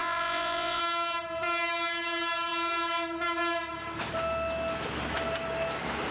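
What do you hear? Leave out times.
Philippine National Railways diesel multiple unit sounding its horn in several long blasts over a pulsing warning tone as it nears a level crossing.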